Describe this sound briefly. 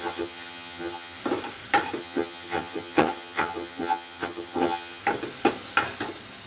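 Chopped tomatoes sizzling in hot oil and ghee in a steel pan, while a steel ladle stirs them, scraping and clicking against the pan many times. The sizzle slowly dies down as the tomatoes cook.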